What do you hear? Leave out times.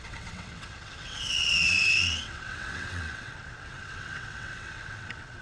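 Off-road truck engine running low and steady as the rig crawls through a mud obstacle.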